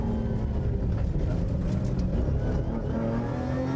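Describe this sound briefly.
Suzuki Grand Vitara cross-country rally car's engine heard from inside the cabin, loud and rising and falling in pitch as the car accelerates and lifts off between corners, over road noise.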